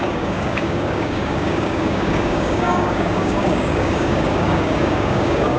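Steady low rumble of background noise with indistinct voices mixed in.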